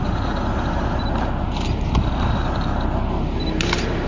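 Handheld video camera's handling noise: a steady hiss with a low rumble and a few faint clicks.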